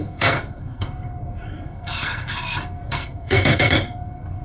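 Kitchen utensils on a stainless steel saucepan of soup: scattered knocks, a short scrape about two seconds in, and a quick run of clicking knocks about three and a half seconds in as a metal spoon works against the pan.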